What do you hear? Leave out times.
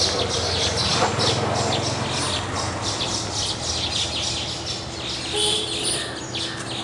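Baya weavers chattering and chirping continuously in a dense, rapid high-pitched twitter.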